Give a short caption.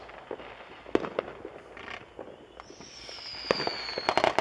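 Aerial fireworks going off at a distance: a string of bangs and crackling.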